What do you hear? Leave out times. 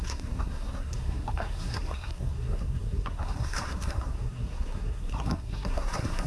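Wind rumbling on the microphone, with small splashes and knocks at the kayak's side as a hooked gafftopsail catfish thrashes at the surface.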